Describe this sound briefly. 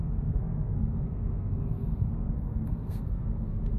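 Road noise of a moving car heard from inside the cabin: a steady low rumble of tyres and engine, with a few faint clicks.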